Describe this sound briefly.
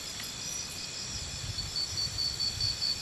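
Insects singing.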